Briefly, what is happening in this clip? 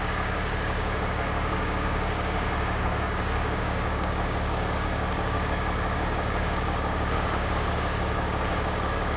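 BMW E39 5 Series engine idling steadily, warmed up, with the automatic transmission in park.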